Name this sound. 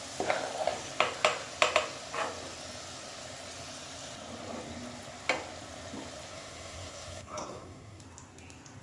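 frying potatoes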